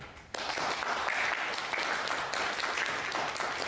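Audience applauding, starting suddenly about half a second in and clapping steadily throughout.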